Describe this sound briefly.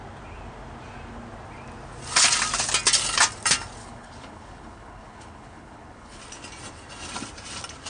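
A metal spade jabbed down into lumps of damp biochar in a galvanized steel bucket, crunching and breaking up the charcoal with clinks of metal.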